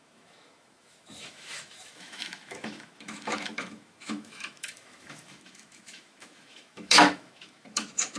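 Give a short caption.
Pliers and a prying tool working at a nail under a loose strip of mahogany on a chest's top edge: irregular scraping and small clicks of metal on wood, with three sharp clicks spaced through.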